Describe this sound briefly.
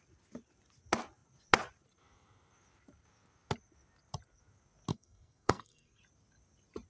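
A curved sickle blade chopping into the fibrous husk of a palmyra palm fruit.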